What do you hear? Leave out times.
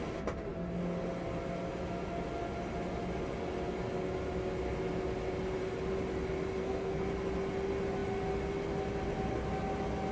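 Opel Corsa OPC's four-cylinder engine with a full exhaust pulling hard at speed, heard from inside the cabin over wind and tyre noise.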